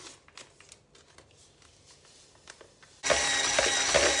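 A few faint clicks, then about three seconds in an electric mixer starts abruptly and runs loudly with a steady whine, whipping liquid cream with powdered whipped-cream mix.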